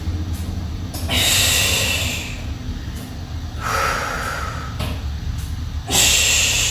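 A woman breathing hard from exertion: three forceful breaths, each about a second long and a couple of seconds apart.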